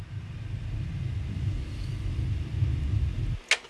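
Low rumbling drone from a horror film's soundtrack, building up and then cutting off suddenly about three and a half seconds in.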